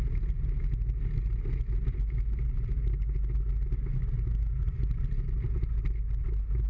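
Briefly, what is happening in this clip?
Steady engine and road-and-wind noise of a vehicle driving slowly, picked up by a camera mounted outside on its front fender, with heavy low rumble from wind on the microphone.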